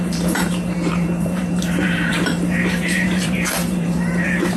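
Chopsticks and spoons making scattered light clicks against bowls and plates, about five of them, with small eating sounds between, over a steady low hum.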